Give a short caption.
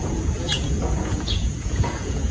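Small birds chirping.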